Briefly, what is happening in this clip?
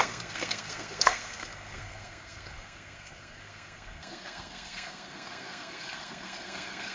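Small outboard motor running steadily as it pushes a light plywood boat across the water, with the wash of the hull and wind on the microphone.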